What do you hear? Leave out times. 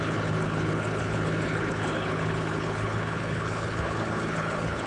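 Tractor engine running steadily at a constant low pitch.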